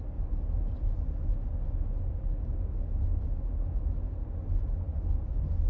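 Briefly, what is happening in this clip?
Steady low road rumble of a moving car, heard from inside the cabin.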